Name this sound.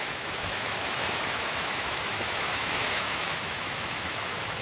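rain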